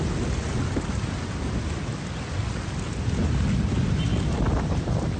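Heavy thunderstorm downpour: dense, loud rain noise over a deep, continuous rumble.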